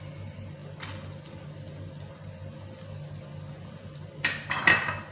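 Sliced almonds and chopped pistachios frying gently in desi ghee in a nonstick pan on a low flame, a faint steady sizzle. A brief clatter against the pan comes near the end.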